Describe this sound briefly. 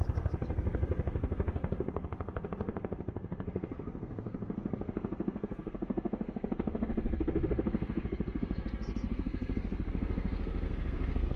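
CH-47 Chinook tandem-rotor military helicopter flying, its rotor blades chopping rapidly over the engine noise.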